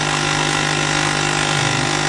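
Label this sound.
coffee machine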